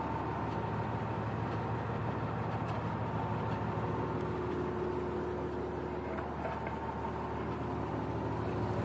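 Urea (diesel exhaust fluid) being pumped through a dispenser nozzle into a truck's tank: a steady mechanical hum over a low diesel engine idle.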